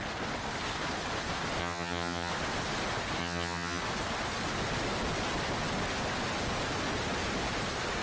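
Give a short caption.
Heavy hail pelting a covered patio, a swimming pool and the yard: a dense, continuous clatter of countless stone impacts.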